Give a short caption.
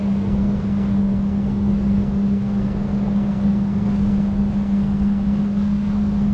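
Jet ski engine running at a steady cruising speed: a constant drone whose pitch creeps slightly upward, over water and wind noise.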